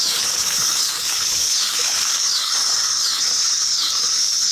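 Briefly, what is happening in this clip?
Insects chirping loudly and steadily in a high buzz.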